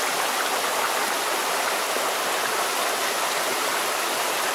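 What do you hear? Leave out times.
Waterfall pouring down a rock face: a steady, even rush of falling water.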